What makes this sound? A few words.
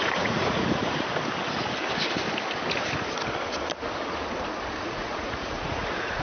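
creek water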